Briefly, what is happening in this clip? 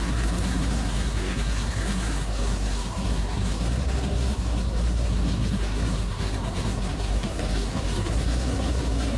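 Mopar car's engine rumbling steadily at low cruising speed, heard from inside the cabin with road and wind noise.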